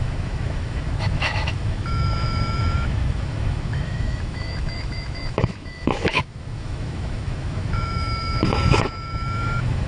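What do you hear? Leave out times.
Wind rumbling on the microphone of a paraglider in flight.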